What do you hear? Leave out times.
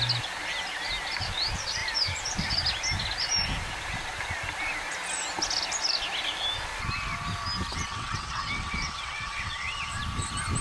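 Outdoor birdsong: many small chirps and trills from several birds, faint and scattered throughout.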